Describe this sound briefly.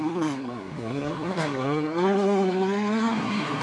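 Volkswagen Polo R WRC rally cars' 1.6-litre turbocharged four-cylinder engines revving hard at flat-out pace, the pitch rising and falling quickly through gear changes, over several passes in a row, with gravel and tyres scrabbling on the loose surface.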